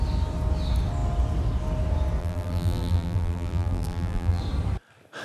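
Outdoor ambience: a steady low rumble with a few faint high chirps scattered through it. It cuts off suddenly a little past four and a half seconds in.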